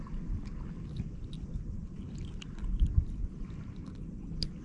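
Small clicks and squishy handling noises as fingers work a hook out of the mouth of a small honeycomb grouper, over a steady low rumble. A dull thump comes about three seconds in and a sharp click near the end.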